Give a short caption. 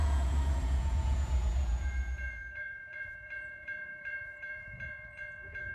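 Norfolk Southern diesel locomotives running light, passing close by: heavy low engine rumble and wheel noise.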